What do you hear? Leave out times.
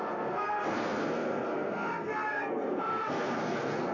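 Film battle soundtrack of infantry volley fire by ranks: repeated rifle volleys over continuous shouting of many men, a little bit noisy.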